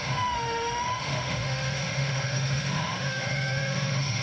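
Caterpillar 297C compact track loader running under load with its front-mounted hydraulic bush hog spinning: a steady low engine drone with a higher hydraulic whine that wavers slightly in pitch.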